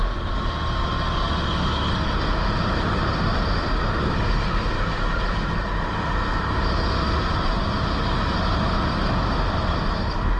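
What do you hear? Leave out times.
Rental go-kart engine running at race pace, its pitch sliding up and down as the kart speeds up and slows, over a constant heavy rumble.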